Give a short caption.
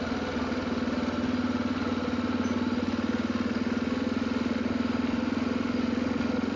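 Yamaha XT660Z Ténéré's single-cylinder engine running at a steady, even pace as the motorcycle rides along a dirt track.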